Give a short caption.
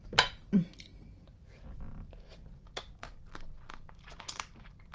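Close-miked eating of a raw blue crab salad.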